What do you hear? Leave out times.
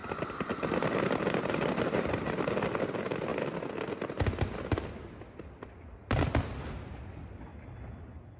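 Fireworks display.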